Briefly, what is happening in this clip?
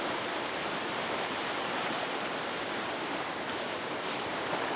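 Rough sea surf.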